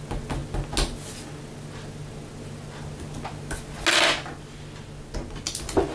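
Hand tools being handled and knocked on a workbench: a few light clicks, one louder sharp knock about four seconds in, then more small rattles near the end.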